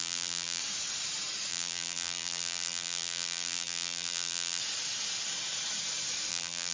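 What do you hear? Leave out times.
CNC plasma cutting table's torch cutting steel plate: the plasma arc and its air jet hiss loudly and steadily.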